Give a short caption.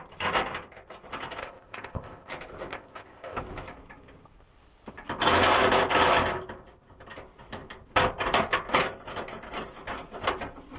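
Quarter-inch steel threaded rods being screwed by hand into T-nuts in a sheet-metal camp stove base, with metal-on-metal scraping and rattling, a little noisy.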